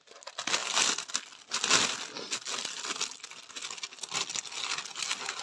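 Clear plastic packaging crinkling and rustling as it is handled and pulled open, with louder crackles about one and two seconds in.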